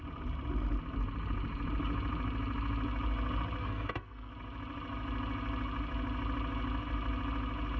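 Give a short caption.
1995 Honda Foreman four-wheeler's single-cylinder engine running.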